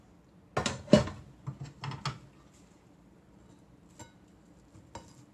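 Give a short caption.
Kitchen dishes and utensils clattering.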